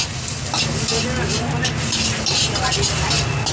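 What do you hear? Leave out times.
Chopped onion and chicken sizzling in a hot wok, stirred with a slotted metal turner that scrapes and clanks irregularly against the wok. A steady low rumble runs underneath.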